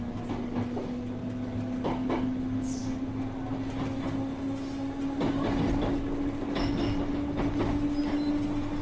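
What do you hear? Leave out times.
JR West 221 series electric train heard from on board as it picks up speed: a steady hum from the running gear rises slowly in pitch and grows louder.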